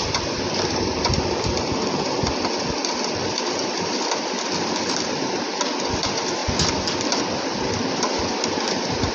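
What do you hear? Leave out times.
Rain on a window pane: a steady hiss with many separate drops ticking on the glass.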